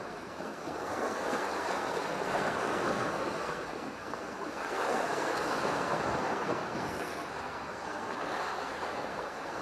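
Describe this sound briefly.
Sea waves washing against breakwater rocks.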